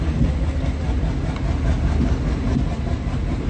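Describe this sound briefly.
ICF passenger coach running along the track: a steady low rumble of wheels on rail with irregular clicks over the rail joints.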